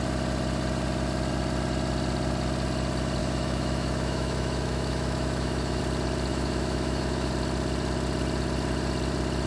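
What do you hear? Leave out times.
1965 generator's engine running steadily on a mix of compressed hydrogen and oxyhydrogen (HHO) gas.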